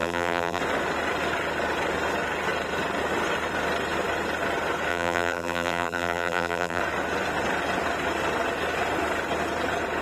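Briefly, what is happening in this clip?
Engine of a borewell drilling rig running steadily at a constant pitch.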